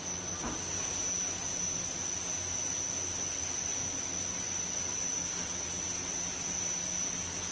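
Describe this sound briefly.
Brush sanding and polishing machine running steadily, its motors humming and brush rollers spinning as panels feed through, with a steady high whine over the hum.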